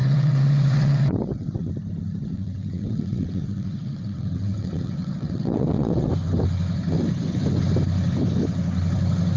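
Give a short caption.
GM ZZ454 big-block V8 in a 1950 Chevy 3100 pickup running loud as the truck pulls out and drives off on its first drive.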